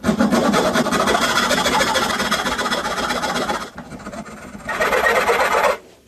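Hand file rasping back and forth in the corner of a jigsaw-cut notch in plywood, cleaning up the cut. There is a longer spell of filing, a brief lull about three and a half seconds in, then a shorter spell that stops near the end.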